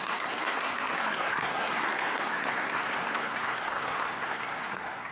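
Large seated audience applauding, a dense spread of hand claps that holds steady and then dies away toward the end.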